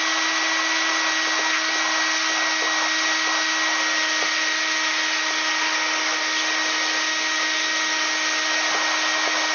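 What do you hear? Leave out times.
Shop vac running steadily, sucking styrofoam bits out of a freshly cut hole in a plastic boat deck.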